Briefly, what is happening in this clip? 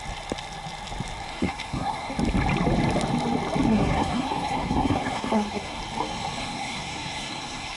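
Scuba diver's regulator heard underwater.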